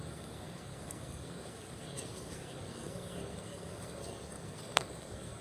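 Knife blade cutting at a durian's woody stem, ending in one sharp snap near the end as the stem is cut through. Behind it, a steady insect hum with a few short bird chirps in the middle.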